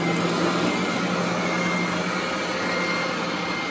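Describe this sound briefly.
Vintage Royal commercial upright vacuum cleaner running on carpet, pushed back and forth. A steady motor hum and whine.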